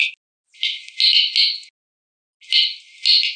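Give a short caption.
Ultrasonic clicks from stressed tomato and grapevine plants, shifted down into human hearing: an irregular run of sharp pops like popcorn popping, in quick clusters with short pauses between.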